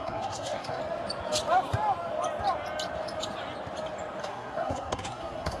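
Basketball being dribbled on a hardwood court, with short sneaker squeaks about two seconds in, over the steady murmur of the arena crowd.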